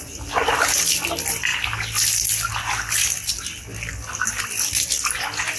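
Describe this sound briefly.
Water splashing and dripping as a macaque's wet, soapy fur is scrubbed by hand, in a run of irregular splashes.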